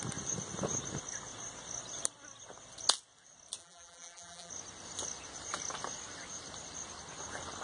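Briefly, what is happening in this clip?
Steady high-pitched insect chirring, cut through by sharp knocks.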